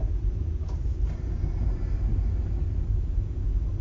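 A plastic liquid-glue bottle set down on a craft table with a single light knock, followed by two faint handling clicks about a second later, over a steady low background hum.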